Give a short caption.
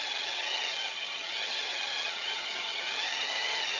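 Corded electric drill driving a bi-metal hole saw through an aluminum frame plate: the motor runs under load while the teeth cut with a ringing squeal that wavers in pitch.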